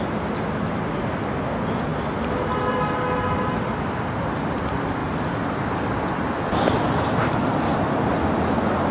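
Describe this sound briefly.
Steady outdoor city traffic noise across an open square.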